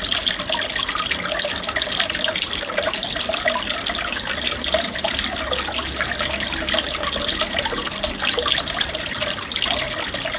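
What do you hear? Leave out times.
Aquarium water trickling and bubbling steadily, a dense crackle of small splashes.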